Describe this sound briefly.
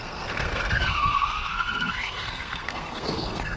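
Kyosho Lazer Alpha electric RC buggy's motor and drivetrain whining.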